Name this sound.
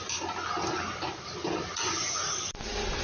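spoon in pan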